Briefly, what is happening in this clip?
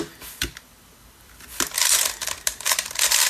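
Sengso Yufeng 3x3 speedcube being turned fast in a speedsolve.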